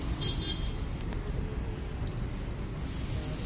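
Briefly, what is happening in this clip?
Roadside street ambience: a steady wash of traffic noise with faint voices in the background.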